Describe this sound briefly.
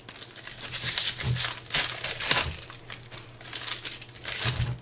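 A foil-wrapped jumbo pack of baseball cards being torn open.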